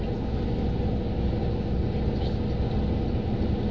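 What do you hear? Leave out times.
City bus running along the road: a steady low engine drone with road rumble, heard from inside the bus.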